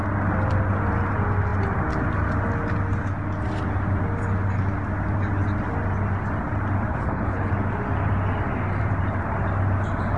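Steady low rumble of outdoor background noise with a constant low hum, even throughout.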